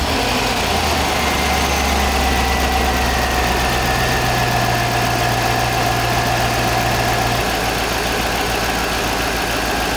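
2003 Chevrolet Suburban's V8 engine idling steadily just after starting, seen from the open engine bay. A faint whine eases slowly lower as the idle settles.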